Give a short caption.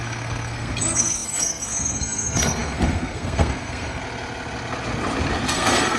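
Mack LEU garbage truck running as its Labrie Helping Hand automated side arm tips recycling carts into the hopper, with the engine and hydraulics working steadily and the truck moving between stops. Air brakes hiss a few times.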